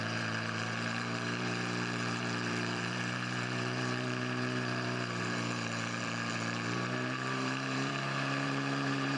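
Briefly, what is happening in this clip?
Portable fire pump's engine running, pumping water through the attack hoses.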